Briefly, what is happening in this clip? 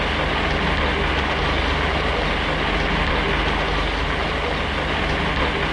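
Steady low hiss with faint scattered crackle and a thin background hum, the surface noise of an old optical film soundtrack.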